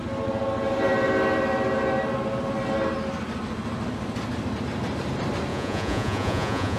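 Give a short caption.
HO-scale model freight train passing, with a steady low diesel-engine hum.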